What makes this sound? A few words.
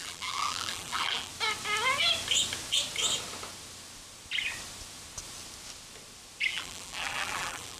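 budgerigar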